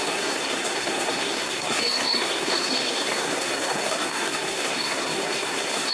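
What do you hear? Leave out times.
A small waterfall trickling and splashing steadily into a pool.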